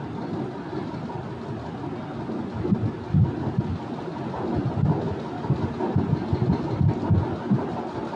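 A steady low hum of room noise with a series of soft, dull taps starting about three seconds in and repeating irregularly.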